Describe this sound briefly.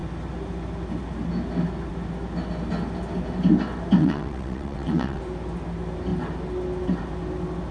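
A steady low hum of background noise.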